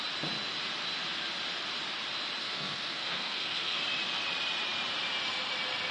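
Double-head uPVC window-profile welding machine running with a steady hiss and machine noise, and a faint high whine that drifts slightly down in pitch in the second half.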